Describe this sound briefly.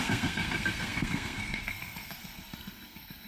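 EuroCity passenger train passing through the station without stopping.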